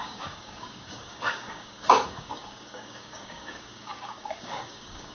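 A dog whining and whimpering in short, soft bursts, with one short, sharp yip or bark about one and a half seconds in.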